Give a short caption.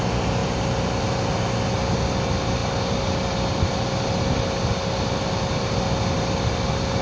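Shop vac running steadily at full suction, with a steady whine over a low hum; its smooth sawdust-collection hose is sucking in a swarm of honeybees.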